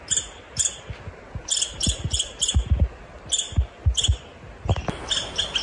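Red squirrels calling: a series of short, sharp, high chirps at uneven intervals, with a few soft low thumps in between.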